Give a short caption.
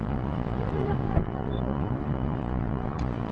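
A loud, steady outdoor rumble of background noise, with much of its weight low down.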